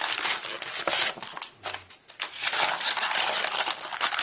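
Cardboard-backed plastic blister pack being torn open by hand: cardboard ripping and plastic crackling in two long spells with a short pause between.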